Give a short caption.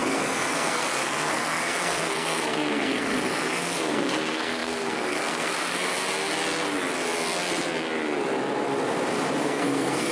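Four-stroke 150 cc underbone racing motorcycles passing at full throttle, several engines at once, their pitch rising and falling again and again as the bikes accelerate, shift gears and brake for the corner.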